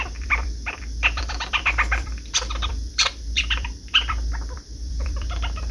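Young squirrel squirming and rolling in a shaggy faux-fur bed: a quick, irregular series of short clicks and scratchy sounds, several a second, over a low steady hum.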